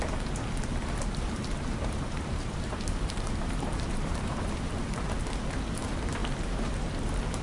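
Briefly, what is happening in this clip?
Hard, cold spring rain falling steadily: an even hiss with many sharp ticks of drops striking close by.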